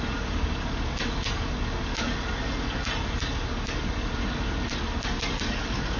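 Sharp, irregularly spaced computer mouse clicks, about ten in all, with a quick run of four about four and a half seconds in, over a steady low hum.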